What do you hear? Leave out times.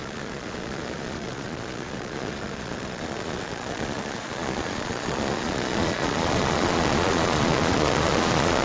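Wind rushing over the onboard keyfob camera of a Radjet electric RC plane in flight, mixed with the high whine of its 3800 kV motor and 5x5 propeller.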